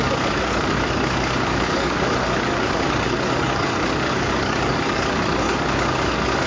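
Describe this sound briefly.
Fire engines' diesel engines idling steadily, a constant low hum, with voices faintly in the background.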